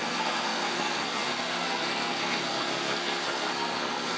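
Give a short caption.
Bucket truck's engine running steadily at idle.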